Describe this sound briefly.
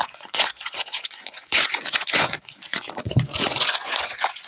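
Foil trading-card pack wrappers, 2023 Topps Heritage High Number baseball packs, being torn open and crinkled by hand.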